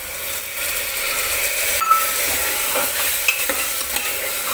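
A cup of water poured into a hot aluminium pressure cooker of browned mutton masala, sizzling steadily. A steel ladle stirs through it, clicking against the pot a few times.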